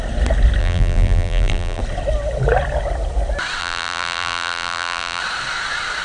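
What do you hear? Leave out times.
Pool water sloshing and gurgling against a camera held at the waterline, dipping underwater, with a few sharp splashes.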